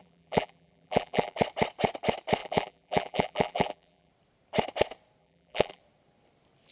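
Airsoft rifle firing single shots in quick runs, about five sharp cracks a second, some eighteen shots in all: two lone shots, a long run, a pause, then a few more, the last about five and a half seconds in.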